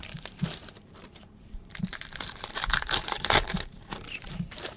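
Foil wrapper of a Topps Allen & Ginter Chrome baseball card pack crinkling and tearing as it is handled and ripped open, in a string of irregular sharp rustles, loudest about three and a half seconds in.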